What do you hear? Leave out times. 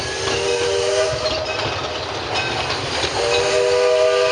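Steam locomotive whistle sounding four blasts of a chord of several tones, the last one long, over the train's running noise; afterwards the train rolls on with its wheels clicking over the rail joints.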